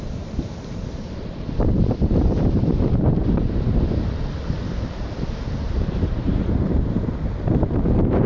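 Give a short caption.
Strong wind buffeting the microphone in gusts.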